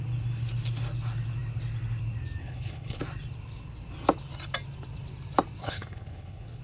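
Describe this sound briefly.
Cleaver knife chopping okra on a wooden cutting board.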